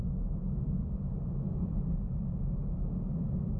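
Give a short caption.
Steady low rumble of a car driving at an even speed on a paved road, heard from inside the cabin: road and engine noise.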